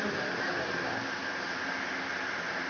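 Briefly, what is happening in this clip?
Indistinct low voices murmuring in a classroom over a continuous steady hum.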